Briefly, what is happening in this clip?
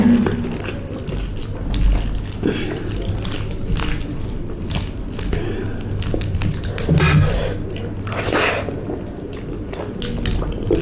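Close-miked eating sounds: chewing and wet mouth clicks, with fingers squelching through water-soaked fermented rice (pakhala bhaat) mixed with mashed greens.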